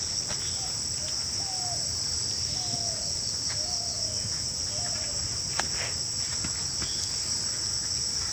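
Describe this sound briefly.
Steady, high-pitched drone of a forest insect chorus, unbroken throughout.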